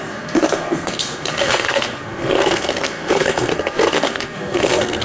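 Glass from a fluorescent lamp tube being bitten and chewed: rapid, irregular crunching and clicking.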